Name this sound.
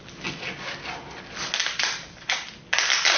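plastic wrap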